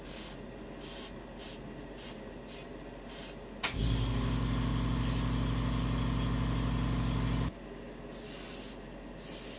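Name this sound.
airbrush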